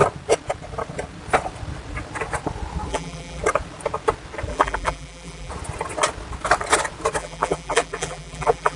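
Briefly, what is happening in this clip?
Fingers handling a small plywood bird box: irregular light clicks, taps and scratchy rubbing of wood.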